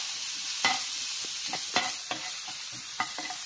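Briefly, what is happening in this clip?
Chopped onions sizzling in hot coconut oil in a steel pan.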